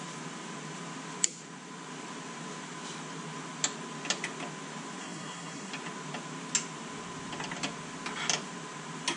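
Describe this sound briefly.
Light metallic clicks and taps of a 13 mm wrench working a front brake-line fitting loose. They come irregularly, over a steady background hum.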